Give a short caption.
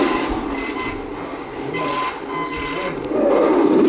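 Radio-controlled model tanks, a KV-1 and an M26 Pershing, driving: a steady mechanical whirr from their electric drive motors and gearboxes, with a faint whine through it.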